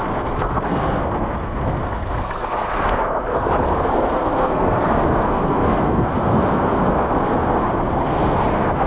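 Ocean water rushing and splashing around a surfboard close to the microphone, with wind buffeting the mic, a steady loud roar. Near the end the board is in whitewater foam.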